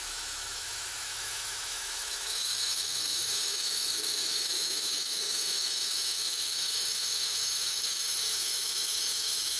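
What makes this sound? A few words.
angle grinder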